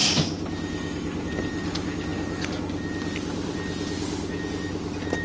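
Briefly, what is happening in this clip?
JR 113 series electric train pulling away, heard from inside the front cab.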